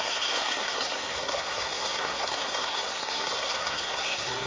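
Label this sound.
toilet cistern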